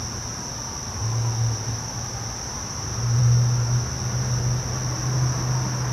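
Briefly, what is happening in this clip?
Crickets chirring steadily, a continuous high-pitched insect drone.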